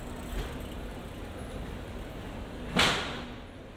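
Outdoor street ambience of a busy pedestrian shopping street, a steady mix of distant voices and traffic hum. About three seconds in, one sharp bang, the loudest sound, rings out and dies away within half a second; a smaller knock comes near the start.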